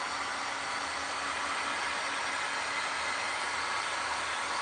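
Handheld electric heat gun running steadily, blowing air across wet poured resin to spread it, with a faint steady hum under its even rush of air.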